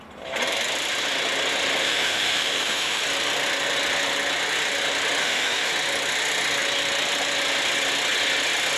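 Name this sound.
power tool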